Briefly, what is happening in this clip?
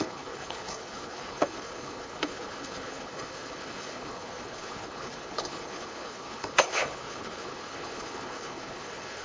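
Honeybees buzzing steadily in an opened hive box, with scattered sharp clicks and knocks of a metal hive tool prying wooden frames loose.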